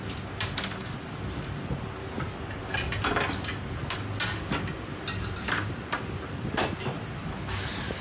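ACZ 185 mm mini cut-off saw being taken apart by hand on a wooden workbench: scattered clicks and knocks of metal parts and a screwdriver, with one sharper knock around the middle. About a second of rough scraping and rustling comes near the end.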